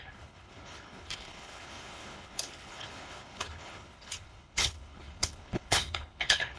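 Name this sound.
hammer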